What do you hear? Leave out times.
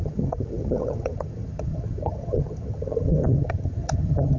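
Muffled underwater rumbling and gurgling of moving water, picked up by a GoPro in its waterproof housing while submerged. It surges and eases unevenly.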